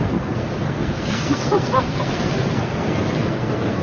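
Wind buffeting the microphone over the steady wash of sea waves, with a few faint, brief pitched sounds about halfway through.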